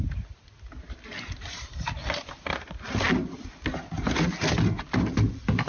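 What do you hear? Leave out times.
Plastic wrapping rustling and crinkling while a brush cutter's engine unit is lifted from its box and handled, with scattered knocks and taps of the plastic housing.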